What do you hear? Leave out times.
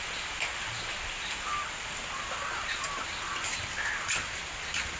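A bird giving a few short calls.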